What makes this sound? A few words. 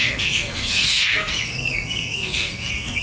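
bird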